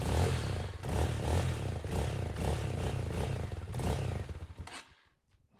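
Motoland 250 Enduro's single-cylinder four-stroke engine running with an uneven, pulsing note for about five seconds, then stopping suddenly. The bike is freshly assembled and its carburettor still needs a little adjusting.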